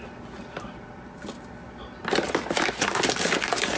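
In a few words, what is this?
coffee bag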